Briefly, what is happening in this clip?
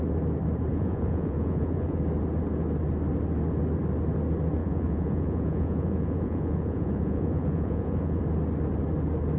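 Cabin noise inside an Airbus A319-114 in flight: a loud, steady, low drone of its CFM56-5A jet engines and the airflow around the fuselage.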